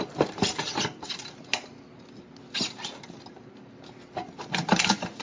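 Sheet-metal clinks and rattles of a Kerona WKH-22G kerosene heater's burner and wick assembly being worked loose and lifted from the tank. A flurry of clatters comes at the start, a few single clicks follow, and another flurry comes near the end.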